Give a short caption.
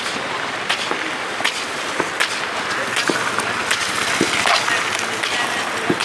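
Kitchen knife cutting raw chicken on a plastic cutting board.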